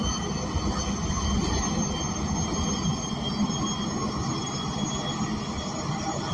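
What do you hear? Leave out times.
Cabin noise inside an ENC Axess natural-gas transit bus: its Cummins Westport L9N inline-six and Voith D864.6 automatic transmission running with steady low rumble, plus faint steady high whining tones, with the HVAC not running.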